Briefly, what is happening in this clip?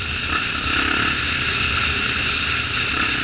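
Honda XR enduro motorcycle's single-cylinder four-stroke engine running while riding a dirt track, the throttle opening and easing off.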